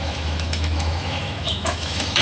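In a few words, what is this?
nut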